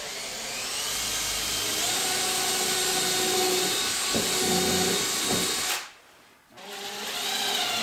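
Cordless drill running into the walnut mantel board for about six seconds, its pitch rising as it spins up, then stopping and running again near the end.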